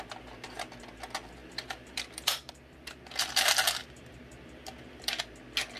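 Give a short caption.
Plastic clicks and the rattle of loose .22 LR cartridges from a Caldwell rotary 22LR magazine charger being worked by hand while it is jammed on a double-fed round.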